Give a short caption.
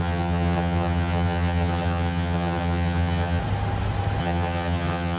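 IFE Metis-HS traction passenger lift heard from inside the car while travelling down at its rated 210 m/min: a steady rumble with a low hum and a thin, steady whine.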